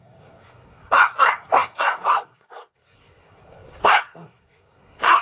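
Pomeranian spitz dogs barking in excited greeting: a quick run of about five sharp, high barks, then two single barks more than a second apart.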